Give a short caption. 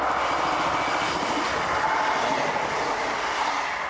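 Class 158 diesel multiple unit passing through the station at speed.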